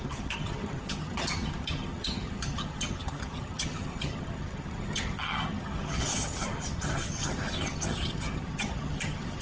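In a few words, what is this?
chewing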